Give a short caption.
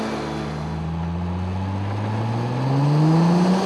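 Citroën 2CV's air-cooled flat-twin engine revving while the car is stuck in mud.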